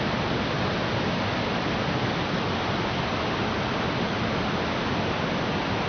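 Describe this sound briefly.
Mountain stream rushing and splashing over boulders and small cascades in a steady roar of water, swollen with rainwater after a long rainy spell.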